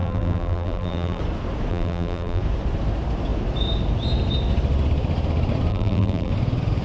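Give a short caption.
Wind buffeting the microphone of a handlebar-mounted camera on a moving bicycle, mixed with the steady rumble of surrounding motor traffic.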